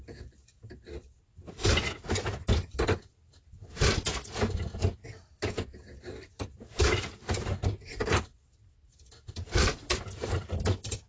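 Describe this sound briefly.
Eight-shaft loom being woven.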